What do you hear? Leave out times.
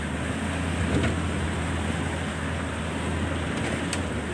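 A vehicle engine running as it drives along a rough dirt road, its low hum stepping up and down in pitch a few times, over steady road noise.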